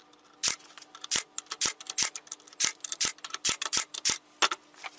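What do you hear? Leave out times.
Handling noise on a plywood workbench.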